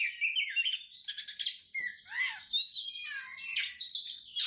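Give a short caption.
Oriental magpie-robin singing nonstop: a fast, unbroken stream of varied whistles, chirps and trills.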